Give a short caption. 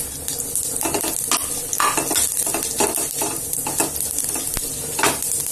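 Mustard seeds, fenugreek, cumin and urad and chana dal sizzling and crackling in hot oil in a stainless steel pot as a spatula stirs them, with frequent sharp pops. The spluttering is the sign that the tempering is done and the dals are browning.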